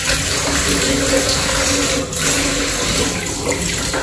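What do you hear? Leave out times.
Kitchen tap running, its stream splashing over fish pieces rubbed clean by hand above a stainless steel bowl in a steel sink.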